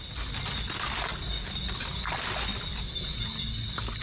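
Water sloshing and splashing as a mesh fish trap is handled in shallow swamp water, with two louder splashes about one second and two and a half seconds in.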